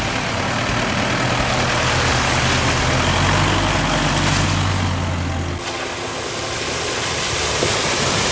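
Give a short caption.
Off-road SUV driving over rough ground: engine running low beneath heavy wind and tyre noise.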